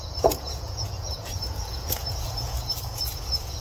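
An insect chirping in a steady, even high-pitched pulse, about four pulses a second, over a low rumble of wind. A short, louder sound comes about half a second in.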